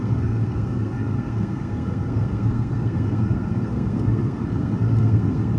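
Steady low drone of a car's engine and road noise heard inside the cabin while driving along, with no other events.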